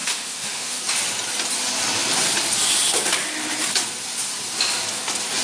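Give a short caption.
Automatic tin can production line running: a dense, steady machine clatter with many short, irregular clicks and knocks.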